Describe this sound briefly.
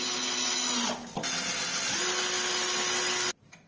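Cordless drill-driver driving screws into a plywood frame.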